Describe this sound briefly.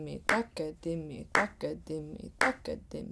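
Konnakol recitation: spoken drum syllables, several to each beat.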